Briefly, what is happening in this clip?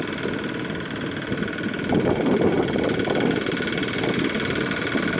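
Kubota ZT155 single-cylinder diesel engine of a two-wheel power tiller running under load as it pulls a loaded trailer through mud.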